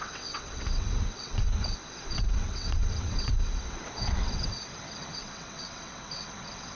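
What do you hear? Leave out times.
Crickets chirping steadily in a quiet night ambience.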